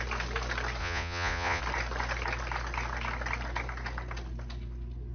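Audience applauding, a dense patter of claps that dies away about four and a half seconds in, over a steady low hum.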